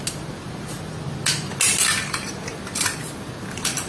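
Small metal clicks and light scrapes of a Walther TPH pistol's slide being worked by hand onto the barrel and frame during reassembly. Several faint clicks come through the middle, and a sharper, louder click comes near the end.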